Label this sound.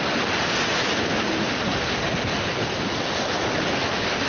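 surf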